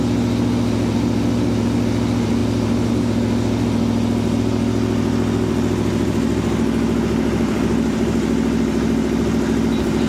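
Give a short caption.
2017 Aprilia Tuono V4 1100 Factory's V4 engine idling steadily.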